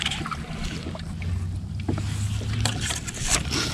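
Water lapping gently against a plastic sit-on-top kayak's hull at sea, with a few faint knocks.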